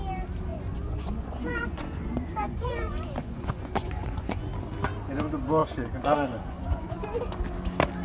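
Young children's high voices calling and chattering, with scattered shoe taps and knocks on brick paving.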